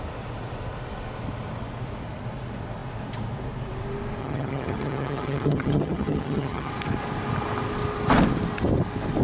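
Toyota Dyna truck engine idling steadily, heard from inside the cab. Knocks and thumps of someone moving through the open cab door come in past the middle, the loudest about eight seconds in, and a steady tone that starts about four seconds in stops at that thump.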